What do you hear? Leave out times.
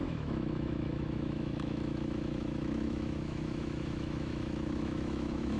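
Vehicle engine running under way, its pitch rising and falling several times as it speeds up and eases off.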